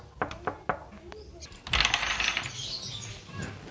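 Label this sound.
door knock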